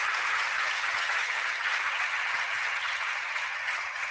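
Audience applauding in welcome, a steady patter of many hands clapping that starts to die down near the end.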